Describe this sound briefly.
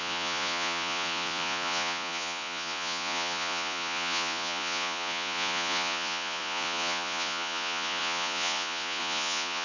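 Two Class 218 diesel-hydraulic locomotives with MTU 12V 956 TB11 V12 engines, working together at full power to accelerate a heavy car-shuttle train, run with a loud engine drone and a high whine.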